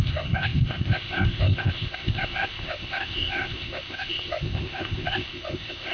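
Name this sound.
quail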